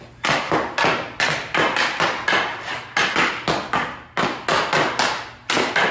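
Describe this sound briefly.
Ice hockey stick blade clacking against a rubber puck on a bare concrete floor during fast stickhandling.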